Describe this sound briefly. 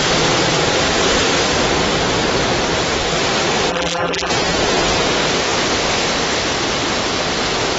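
Hurricane wind and driving rain: a loud, steady rushing noise of gusts tearing through trees.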